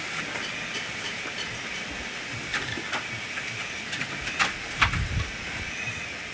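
A few light knocks and clicks as plastic paint buckets and a stir stick are handled while paint is boxed, over a steady outdoor hiss.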